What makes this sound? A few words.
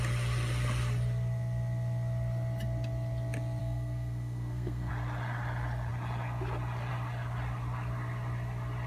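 hot air station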